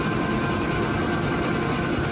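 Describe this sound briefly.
ALCK6163X1500 CNC lathe machining under coolant: a steady machine noise with a constant whine.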